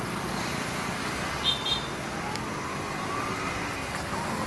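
Road traffic passing on a highway: a steady rush of tyres and engines, with engine notes rising in pitch from about two and a half seconds in. A brief high double beep sounds about one and a half seconds in.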